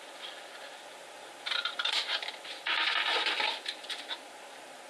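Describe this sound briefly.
Small scissors snipping wedges out of cardstock corners.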